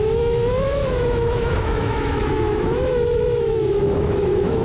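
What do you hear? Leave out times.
The iFlight Chimera 7 Pro FPV quadcopter's brushless motors and propellers whining in flight, heard from the onboard camera.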